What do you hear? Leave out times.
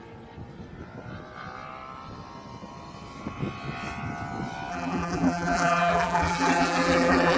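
Seagull Models Lysander II radio-controlled scale model plane flying after take-off: a steady motor-and-propeller drone whose pitch wanders as it turns.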